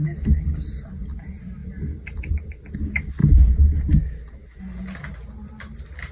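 Art supplies handled on a work desk: a quick run of small clicks a little past two seconds in, scattered light ticks, and low bumps against the table, the loudest about three and a half seconds in.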